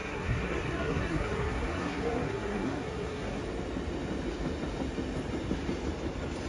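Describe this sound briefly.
Electric trains rolling past at close range with a steady rumble of wheels on rail.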